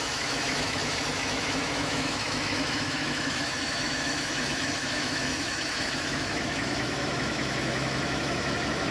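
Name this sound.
truck engine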